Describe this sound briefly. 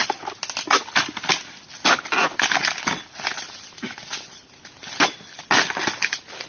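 Long-poled chisel blade chopping into oil palm frond bases, with repeated sharp strikes at irregular intervals and the crackle and rustle of fronds tearing loose.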